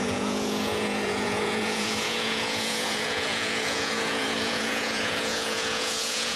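Compact diesel pulling tractor, a BM Victor, running flat out at a steady pitch while dragging the weight sled down the track, pouring black smoke. A rushing noise swells in over it from about two seconds in.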